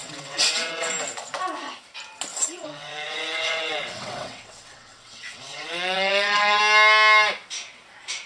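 Cattle mooing: several short calls at first, then a longer one, and near the end a long, loudest moo that rises in pitch. A few sharp knocks come in between.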